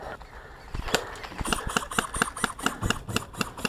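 Airsoft guns firing: a single sharp crack about a second in, then rapid, evenly spaced clicks of shots, about six or seven a second, from about one and a half seconds in.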